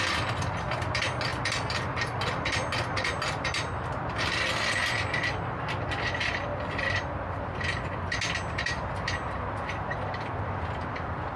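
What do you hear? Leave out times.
Ratchet wrench and hand tools working on a car: irregular metallic clicks and scrapes, with short runs of rapid clicking, over a steady low hum.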